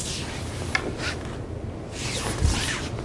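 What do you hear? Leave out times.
Bare feet shuffling on the dojo mat and practice uniforms rustling as two people move through a jo-versus-wooden-sword kata, heard as scattered soft swishes over a steady low room hum.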